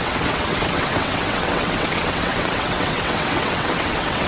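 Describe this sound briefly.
Steady rain falling, an even unbroken hiss with no thunder.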